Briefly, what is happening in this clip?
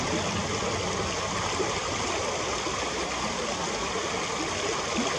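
River water running, a steady, even rush without breaks.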